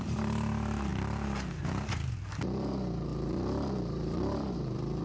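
2006 Can-Am Outlander Max 800 ATV's V-twin engine running under load as the quad climbs through snow, the revs rising and falling over and over as the throttle is worked. A few clattering knocks come about one and a half seconds in.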